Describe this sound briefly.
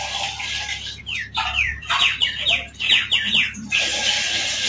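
Buttermilk being scooped from a clay pot with a steel cup and poured through a strainer into a steel pot: liquid pouring and splashing in two stretches.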